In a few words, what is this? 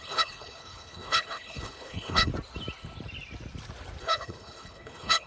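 goose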